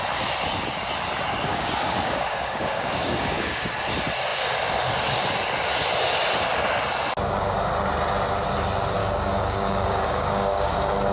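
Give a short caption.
Maryland State Police AW139 twin-turbine helicopter running on the ground with its rotor turning: a steady rotor throb under a high turbine whine that rises slightly.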